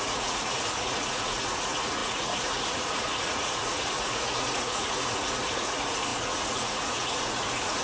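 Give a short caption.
Chicken thighs cooking in a pan of sauce on a gas stove, giving a steady sizzle and bubble.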